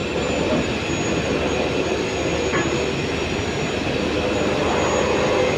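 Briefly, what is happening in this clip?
Machinery running steadily and loudly, with a thin high whine that wavers slightly in pitch.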